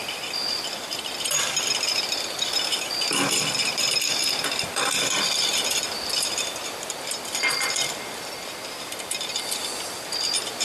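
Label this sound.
metal clinks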